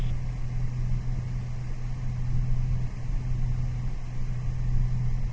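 Cabin noise of a Beechcraft Baron G58 in flight: its two piston engines and propellers drone steadily as a low hum under a hiss.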